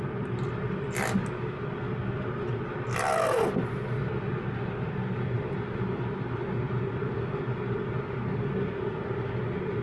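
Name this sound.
squeeze bottle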